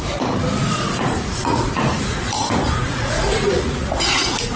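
Large knife chopping fish on a wooden block: several sharp single chops at uneven intervals, then a burst of scraping noise near the end.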